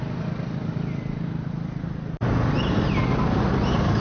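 Outdoor ambience with a steady low rumble that cuts abruptly a little over two seconds in to louder ambience. After the cut come a few short, high, arching animal calls.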